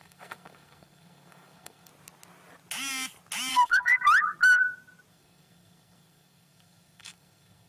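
Automatic grenade launcher firing a short burst: several loud, heavily distorted shots between about three and four and a half seconds in.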